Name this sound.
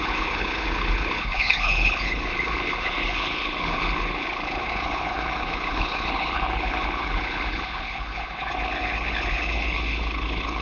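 go-kart engine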